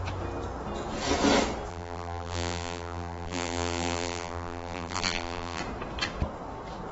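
Bibim-guksu noodles slurped in three airy sucking bursts, the first the loudest, followed by a few faint clicks.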